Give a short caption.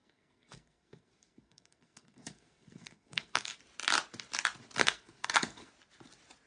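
A cardboard box being torn open by hand.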